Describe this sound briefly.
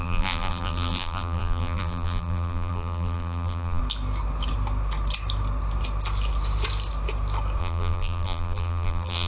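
Close-miked eating sounds: wet chewing, lip smacks and sticky mouth clicks from a person eating beef kare-kare and rice with the fingers, over a steady low hum.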